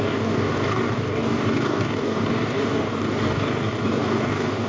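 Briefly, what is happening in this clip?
Electric drill press switched on and running steadily, its motor and spindle humming.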